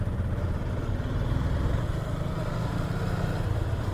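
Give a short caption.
Motorcycle engine running at riding speed, heard from the rider's seat, with wind and road noise.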